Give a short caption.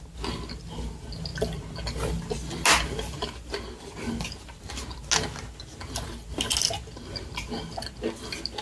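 A person chewing a mouthful of fufu dipped in okra soup.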